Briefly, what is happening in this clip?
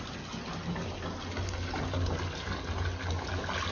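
Bathtub mixer tap running, a steady stream of water pouring into a partly filled tub.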